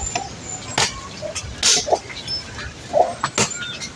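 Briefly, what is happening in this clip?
Machete chopping dry branches into firewood lengths.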